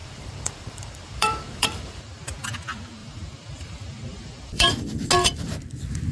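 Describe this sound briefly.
Stainless steel camping pots and a metal bowl clinking and knocking as they are handled.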